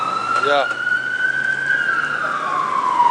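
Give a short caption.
Ambulance siren.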